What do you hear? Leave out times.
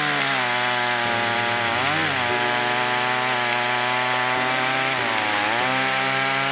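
HAIGE HG-F5200 52cc two-stroke chainsaw running at full throttle on a chainsaw mill, ripping lengthwise through a rotting pine log. The engine pitch sags and recovers several times as the chain bogs down in the cut.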